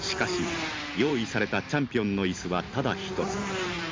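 Two-stroke 500cc Grand Prix racing motorcycle engine running at speed, its steady tone slowly falling in pitch, under a voice talking.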